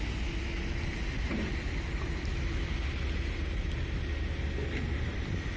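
Steady low rumble of engines from site machinery and road traffic, with wind noise on the microphone.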